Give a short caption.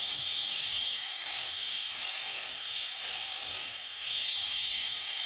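Corded electric sheep shears running with a steady high whir as they cut through a ram lamb's fleece.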